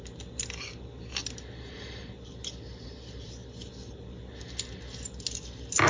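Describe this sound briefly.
Light clicks of a Honda keyless remote fob being handled as its metal emergency key is slid out.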